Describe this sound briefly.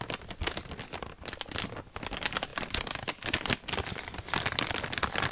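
Thin clear plastic bag crinkling as sunglasses are worked out of it.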